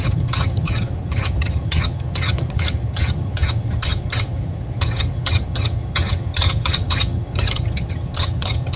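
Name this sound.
vegetable peeler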